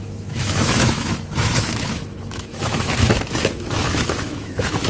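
Woven plastic feed sack of chick starter crumble crinkling and rustling in a series of bursts as it is pulled open and handled inside a plastic bin.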